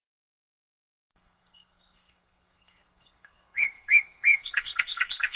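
Silence for nearly four seconds, then a bird singing: a run of about ten short, sharp notes that come faster and faster toward the end.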